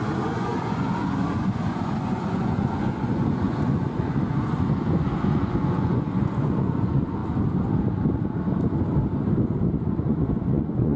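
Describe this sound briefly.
Four-engine Lockheed P-3 Orion-family turboprop with Allison T56 engines passing low overhead on its landing approach. The propeller and engine drone is steady, and a high turbine whine builds as it nears.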